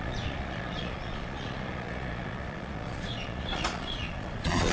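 Steady low hum with faint high chirps, and a single thud about three and a half seconds in as a wooden door is kicked. Near the end a sudden, very loud burst of continuous automatic gunfire begins.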